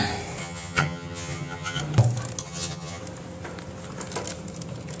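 Scattered light clicks and knocks of wires and small parts being handled while a consumer unit is wired, the sharpest about two seconds in, over a low steady hum.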